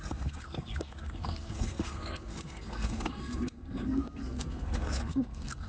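Close-miked chewing and lip-smacking of a person eating curry and rice by hand, with many small clicks and smacks from the mouth and fingers.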